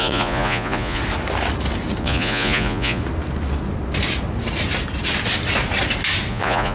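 Things being handled: a few sharp, irregular clicks and knocks with some rustling in between, over a low steady background rumble.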